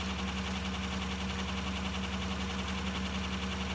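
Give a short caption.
Foley Belsaw M-14 circle sawmill running under engine power: a steady engine drone with a constant low hum.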